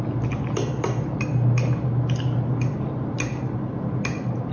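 Metal fork clicking and scraping against a plate in a dozen or so small, irregular ticks as food is picked up, over a low steady hum.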